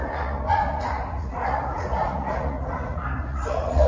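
A dog whining in several short, soft whimpers.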